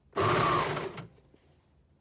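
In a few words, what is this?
overlocker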